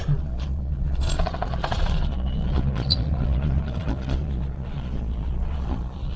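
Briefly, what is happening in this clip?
Doppelmayr three-seat chairlift running over a support tower's sheaves.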